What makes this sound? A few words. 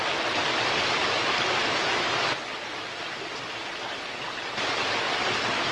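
running water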